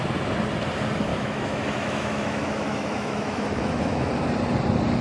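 Outboard engine of a small rigid-inflatable speedboat running at speed, a steady drone over wind on the microphone and the wash of the bay.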